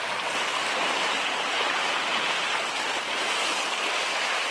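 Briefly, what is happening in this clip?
Strong wind buffeting the microphone over a steady wash of choppy sea.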